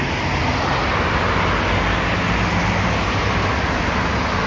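Steady road traffic noise: car tyres and engines on an asphalt street.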